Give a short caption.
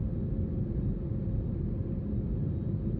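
Airliner cabin noise during the climb after takeoff: a loud, steady roar of engines and rushing air with a constant hum running through it.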